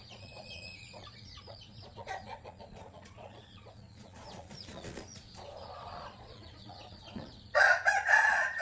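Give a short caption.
Chicks peeping continuously in short high chirps.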